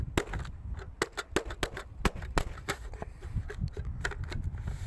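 Irregular sharp clicks and taps of a plastic louvered exhaust vent cover being handled and pressed into place, loudest about one and a half to two and a half seconds in, over a low rumble.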